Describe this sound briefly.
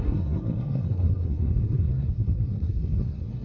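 Wind buffeting a GoPro action camera's microphone as a mountain bike rolls fast downhill, with a low rumble of tyres on asphalt.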